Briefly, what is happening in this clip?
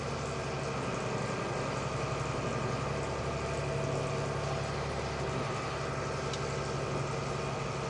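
Tractor engine running at a steady speed, driving a diet feeder as it feeds out a mix to cattle.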